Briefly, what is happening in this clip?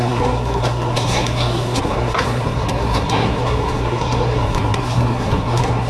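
Steady low machine hum under a constant noise floor.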